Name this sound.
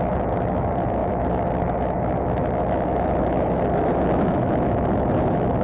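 paramotor engine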